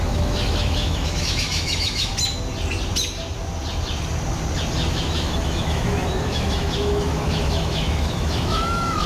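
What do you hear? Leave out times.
Birds chirping and calling over a steady low rumble.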